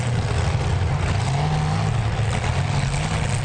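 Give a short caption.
V8 engines of full-size demolition derby cars running and revving, their pitch rising and falling again and again over a constant noisy din.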